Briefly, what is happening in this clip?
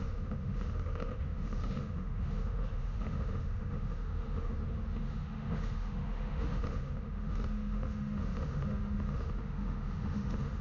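Interior of a Schindler Waggon Be 4/6 tram on the move: a steady rumble of wheels on rails under a constant hum from the running gear, with frequent short clicks and rattles.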